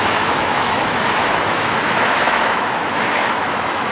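Steady road-traffic noise from cars driving through a multi-lane street intersection.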